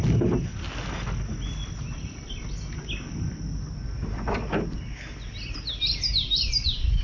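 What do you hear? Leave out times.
Songbirds chirping in short runs of falling notes, over a steady high insect drone. Scattered knocks and clicks come from a spinning rod and reel being handled in a canoe.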